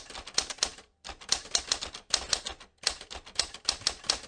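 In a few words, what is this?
typewriter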